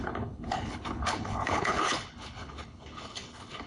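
A small black accessory box being handled and opened by hand: scattered light clicks, taps and rustles, busiest between about one and two seconds in.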